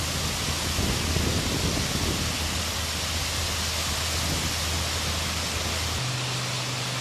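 Steady rushing noise of lakeshore wind and waves on the camcorder microphone, with a low steady hum underneath that steps up in pitch about five and a half seconds in.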